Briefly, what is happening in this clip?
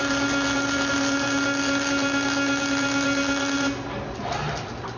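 Robot welding torch's arc running in a steady hiss with a constant buzzing tone.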